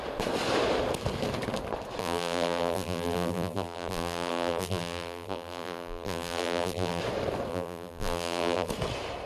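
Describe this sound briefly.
Sky shot aerial fireworks firing: a long run of sharp bangs and crackles at uneven intervals as shells launch and burst overhead.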